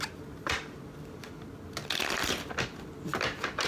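A miniature tarot deck being shuffled: scattered sharp card snaps, with a denser run of card noise lasting about half a second around the middle and a quick string of snaps near the end.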